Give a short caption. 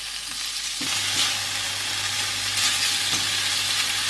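Marinated beef frying in a ceramic nonstick frying pan: a steady sizzle with sharp clicks of tongs turning the meat.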